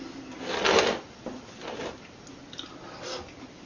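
Rotary pizza cutter rolling through a baked pizza's crisp crust on a wooden cutting board, crunching. The loudest pass comes about a second in, with fainter ones after.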